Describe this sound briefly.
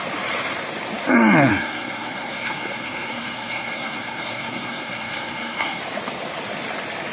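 A steady hiss, with a few faint sharp clicks from the man eating by hand.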